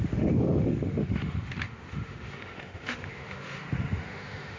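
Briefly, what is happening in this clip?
Wind buffeting a phone's microphone, with a few handling clicks.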